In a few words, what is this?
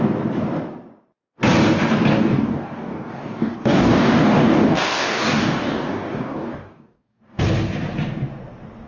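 firework shell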